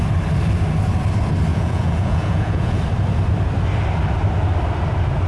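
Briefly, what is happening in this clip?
Gulfstream G450's twin rear-mounted Rolls-Royce Tay turbofans at takeoff thrust, heard from behind the jet as it rolls down the runway: a loud, steady rumble with a broad hiss over it.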